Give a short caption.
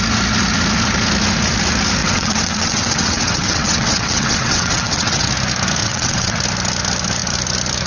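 Rolls-Royce Merlin 25 V12 aero engine running steadily on a test stand, its short open exhaust stubs giving a loud, even, rapid firing pulse with a deep, heavy tone.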